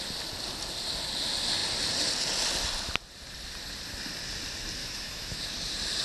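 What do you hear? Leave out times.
Surf on a sea beach.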